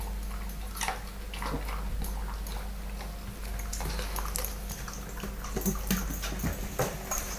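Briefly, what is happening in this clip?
A dog eating leaves taken from a hand and nosing about on a wooden floor.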